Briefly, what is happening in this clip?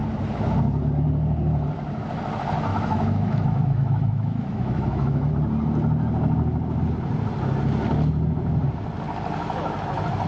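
Passenger ferry's engine running close by as the boat manoeuvres at a landing pier: a steady low drone with a constant hum.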